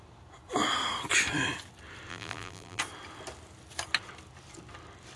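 Metal hand tools clicking a few times against the engine's new coolant temperature sensor as a wrench is fitted onto it. About a second in there is a short, louder noisy sound lasting about a second.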